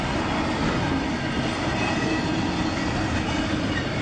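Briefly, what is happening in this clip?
CSX double-stack intermodal freight train rolling past at speed: steady rumble of steel wheels and well cars on the rails, with light knocks from the wheels over the track.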